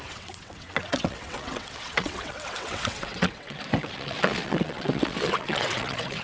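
Irregular knocks and clatters of gear being handled on a plastic fishing kayak, over a low, fairly steady hum.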